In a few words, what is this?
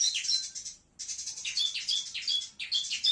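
songbird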